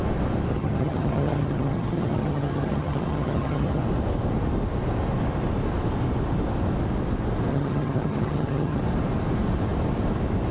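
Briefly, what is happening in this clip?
Steady tyre and wind noise of a car driving at expressway speed, a low, even rumble.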